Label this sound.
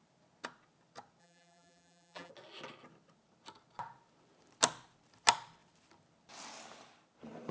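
electric screwdriver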